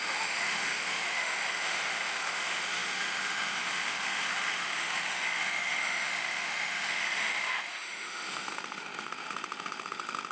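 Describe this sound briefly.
Small two-stroke chainsaw cutting a board, held at high revs through two long cuts.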